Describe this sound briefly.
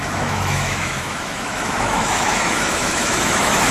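Electric locomotive-hauled regional passenger train passing beneath.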